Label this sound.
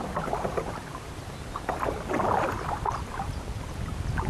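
kayak paddle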